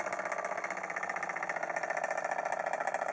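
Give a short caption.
Small model hot air engine running fast, its flywheel spinning and its piston linkage clattering rapidly, over the steady hiss of the gas torch flame heating its hot cylinder.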